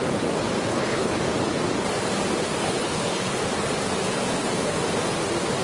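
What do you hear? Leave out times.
Floodwater of a river in spate rushing past in a steady, unbroken rush of noise.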